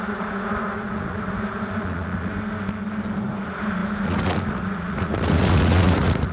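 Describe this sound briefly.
DJI F450 quadcopter's four motors and propellers droning steadily, recorded close up from a camera on the frame, the pitch shifting a little with throttle.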